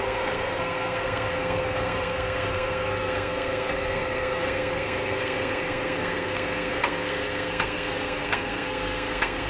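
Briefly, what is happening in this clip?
Home-made hydraulic press's pump running steadily under load, with scattered sharp cracks and clicks as the motorcycle battery is squeezed.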